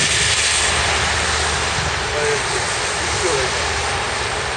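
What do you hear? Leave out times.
Tesla Roadster Sport electric car pulling away almost silently on wet pavement.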